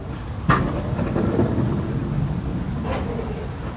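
Pro scooter wheels rolling on concrete with a low rumble, with a sharp knock about a second in and a softer one near the end.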